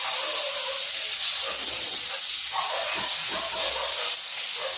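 Marinated fish pieces sizzling steadily in hot oil on a flat iron tawa.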